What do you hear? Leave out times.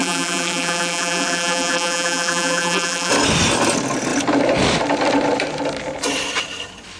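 Drill press running with a number 25 twist drill cutting tap holes into a cast iron cylinder head: a steady motor hum under the grinding of the bit in the iron, with a few brief gaps.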